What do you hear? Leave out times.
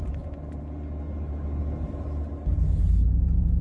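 Bobcat E42 mini excavator's diesel engine running steadily from inside the cab while it digs and lifts clay.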